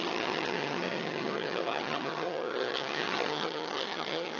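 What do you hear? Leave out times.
A pack of super stock race cars running at racing speed on a short oval track. The engine note swells and rises in pitch.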